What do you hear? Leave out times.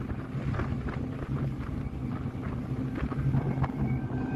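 Speedboat engine of a RIB running steadily at speed, with water rushing and knocking against the hull and wind on the microphone.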